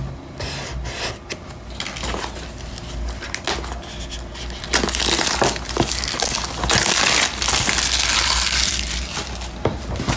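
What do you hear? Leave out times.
Plastic wrapping being torn and crinkled off a small cardboard product box.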